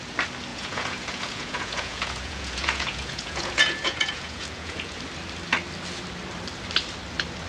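Hot oil in a snack-bar deep fryer sizzling steadily, with several sharp clicks from handling at the fryer.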